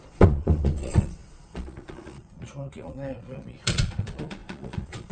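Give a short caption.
Irregular wooden knocks, bumps and scrapes as an old wooden chair is moved into place and a ceiling loft hatch panel is pushed up and shifted aside, with several sharp knocks spread through.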